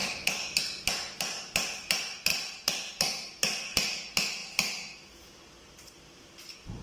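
A run of sharp metallic taps, evenly spaced at about three a second, each ringing briefly; they stop about four and a half seconds in, and a few scattered taps follow near the end.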